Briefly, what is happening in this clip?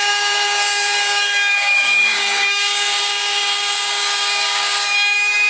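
Bosch Colt trim router running at high speed on a CNC Mogul, its two-flute bit cutting through bamboo board. It makes a steady high whine over a cutting hiss.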